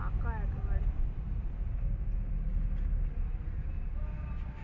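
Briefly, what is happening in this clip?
Steady low rumble of a car's engine and tyres, heard from inside the cabin while driving.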